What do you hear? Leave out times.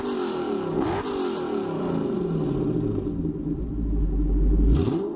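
1994 Chevrolet Corvette ZR-1's LT5 5.7-litre DOHC V8 running and being revved again and again, the revs rising and falling repeatedly, heard from behind at the quad exhaust tips.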